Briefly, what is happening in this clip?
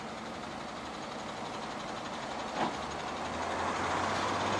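A lorry driving past.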